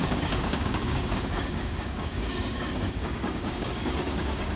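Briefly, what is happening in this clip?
Freight cars (gondolas and covered hoppers) of a long freight train rolling past close by: a steady rumble of steel wheels on the rails with clickety-clack over the joints.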